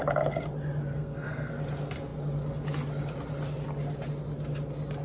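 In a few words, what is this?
bubbling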